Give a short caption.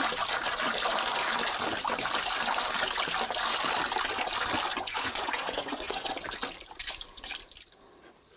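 White vinegar poured from a plastic gallon jug into a plastic bucket.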